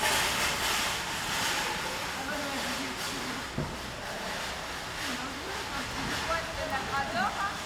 Place de l'Hôtel de ville, Aix-en-Provence - market setup
the flower market is beeing set up
(PCM D50)